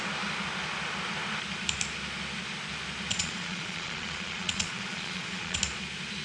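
Computer mouse button clicked five times at uneven intervals, each click a quick double tick of press and release, over a steady low hum.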